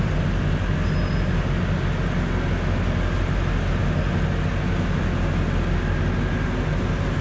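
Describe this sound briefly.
Tractor-mounted straw blower running steadily: the tractor's engine hum under the rushing noise of the blower spraying chopped straw.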